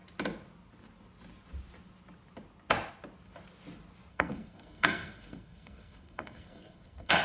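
Sharp plastic clicks and knocks from handling the Tesla Model X rear-view mirror and its housing, five distinct ones a second or two apart, the loudest near the end.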